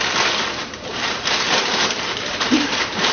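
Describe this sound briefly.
Brown paper bag and tissue paper crinkling and rustling as hands dig into the bag and pull the wrapped contents out.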